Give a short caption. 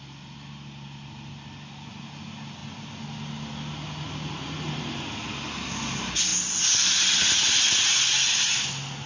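Regional railcar approaching and passing through at speed. Its engine hum grows steadily louder.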